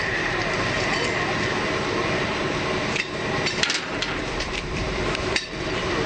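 Steam locomotive, LNER Peppercorn A1 60163 Tornado, pulling a train away from the station: a steady rushing sound, with a string of sharp metallic knocks and clanks from about halfway through.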